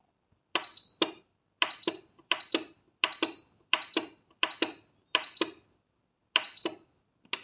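SilverCrest SBB 850 D1 bread maker's program-select button pressed about nine times in a row, each press a click with a short high beep, stepping the program selection up to number 10.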